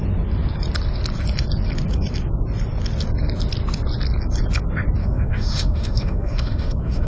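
Raccoon chewing leftover chicken, heard as many quick, irregular small clicks and smacks over a steady low background noise.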